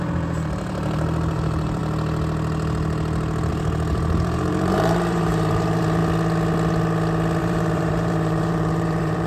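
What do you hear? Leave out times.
Engine of a 1979 Ford F600 Mobile Drill rig idling steadily.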